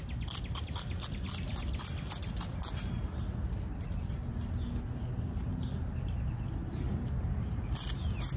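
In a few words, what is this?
opossum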